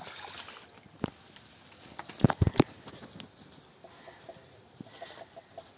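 A landing net holding a freshly caught fish knocking against a brick bank as it is hauled out of the water. There is one sharp knock, then a quick cluster of loud knocks and clatters a second later, then one more.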